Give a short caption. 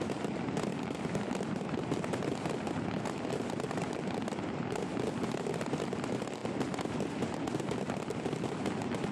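Fireworks barrage.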